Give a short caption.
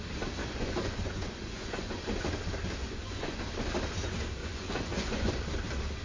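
Coal hopper cars of a freight train rolling past close by: a steady heavy rumble with wheels clacking continuously over the rails.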